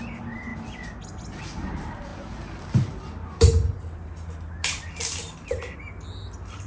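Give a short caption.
Sharp knocks of bowls and utensils being handled on a wooden table.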